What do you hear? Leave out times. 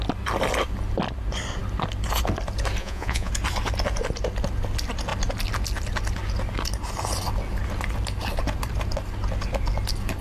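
Close-miked eating of noodle soup: chewing, slurping noodles and many small wet mouth clicks, over a steady low hum.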